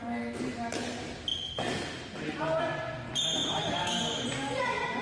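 Badminton rackets hitting a shuttlecock several times during a rally, with people's voices talking and calling around the court.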